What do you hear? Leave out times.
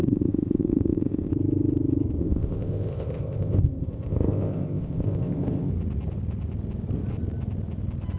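Quad bike (ATV) engine running at a steady speed.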